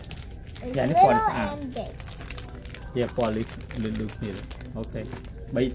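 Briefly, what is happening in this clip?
Clear plastic bags of craft pom-poms and beads crinkling as they are handled over a shopping cart, with voices talking throughout.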